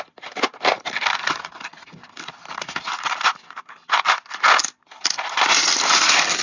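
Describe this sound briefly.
A small cardboard box of clear plastic WAGO 2773-2401 inline connectors being opened and handled: irregular scraping, rustling and crinkling of the card and its contents.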